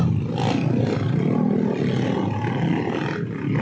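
Dirt bike engines revving as the bikes churn through a deep mud pit.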